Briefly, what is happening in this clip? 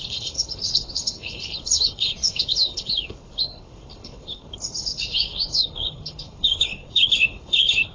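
Songbirds singing.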